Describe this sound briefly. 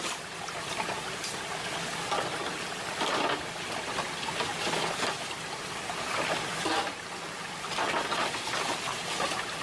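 Steady rushing of running water.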